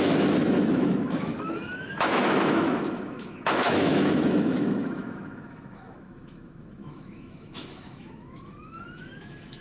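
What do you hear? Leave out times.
Six shots from a Smith & Wesson M&P15 rifle in .223, each ringing out in the long echo of an indoor range.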